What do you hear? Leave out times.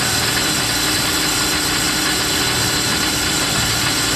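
MerCruiser 5.0-litre V8 sterndrive engine being started, heard close at the open engine bay.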